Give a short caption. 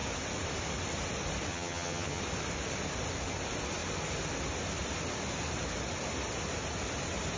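Small waterfall pouring over a low rock ledge close by: a steady, loud rush of falling white water.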